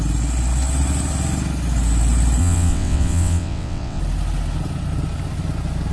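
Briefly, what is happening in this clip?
Diesel engines labouring under load: a Mitsubishi Fuso Canter truck loaded with oil palm bunches struggling in mud while a wheel loader pushes it from behind.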